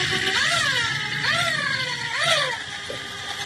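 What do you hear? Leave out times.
Corded electric drill with a paddle mixer stirring cement-based waterproofing slurry in a metal bucket.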